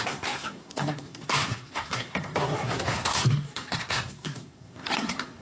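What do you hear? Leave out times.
Small plastic toys and their packaging being handled: an irregular run of crinkling rustles and quick clicks and taps.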